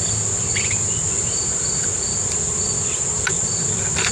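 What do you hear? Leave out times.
Insects droning steadily at a high pitch, with an even, regular chirping under the drone.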